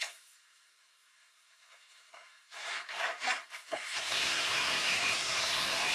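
A short scratch and a few wooden rubbing scrapes on a plywood board, then about four seconds in a handheld electric circular saw starts and runs steadily as it begins cutting the plywood.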